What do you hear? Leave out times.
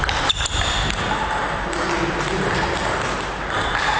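Table tennis ball being hit by bats and bouncing on the table during a short rally.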